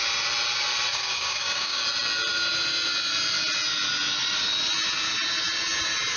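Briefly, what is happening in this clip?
Handheld angle grinder with a cutting disc slicing into the metal casing of a Royal Enfield Meteor 350's muffler and catalytic converter: a continuous loud grinding rasp over a motor whine that wavers in pitch as the disc bites.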